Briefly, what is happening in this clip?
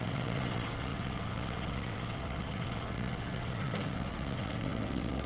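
Kioti CX2510 compact tractor's three-cylinder diesel engine running steadily at constant revs while the loader works gravel.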